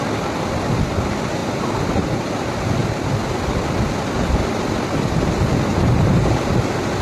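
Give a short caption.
Steady rushing water of a small waterfall, with uneven low swells.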